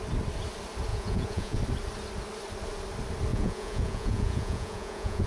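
Mass of honey bees buzzing steadily over their broken comb, a wild colony whose nest has fallen from a tree and been disturbed. Low irregular rumbles come and go underneath.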